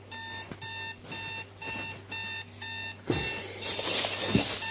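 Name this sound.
alarm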